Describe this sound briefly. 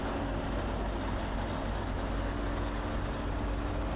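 Heavy diesel engine of construction machinery running steadily, a dense low rumble with faint whines that shift in pitch now and then.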